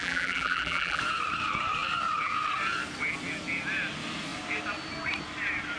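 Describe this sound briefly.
Car tyres squealing through hard cornering on a cone course.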